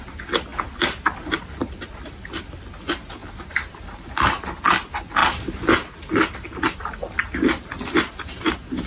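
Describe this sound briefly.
Close-up eating sounds: crisp bites and crunching chews at a steady pace.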